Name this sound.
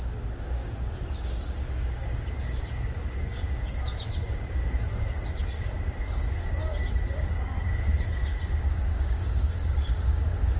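birds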